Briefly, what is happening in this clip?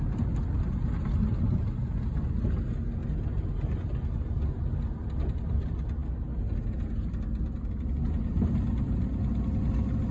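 Old Dodge truck's engine running as it drives, heard from inside the cab.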